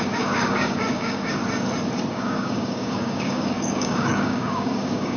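Woodland birds calling through a television's speakers: short falling calls scattered through, with a burst of high chirps about three and a half seconds in, over a steady low hum.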